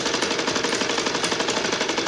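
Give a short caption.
Domestic sewing machine stitching a seam through layered cloth, its needle mechanism running in a rapid, even clatter.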